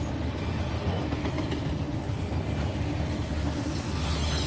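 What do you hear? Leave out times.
Freight train of autorack cars rolling past: a loud, steady rumble of steel wheels on rail, with thin high wheel squeal over it.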